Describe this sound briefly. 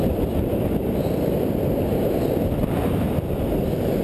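Wind rushing over the camera microphone of a skier going down a groomed piste.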